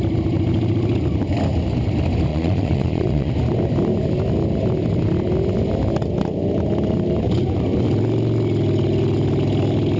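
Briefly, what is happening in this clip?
Cruiser motorcycle engines running in slow stop-and-go traffic, the nearest one loud and steady.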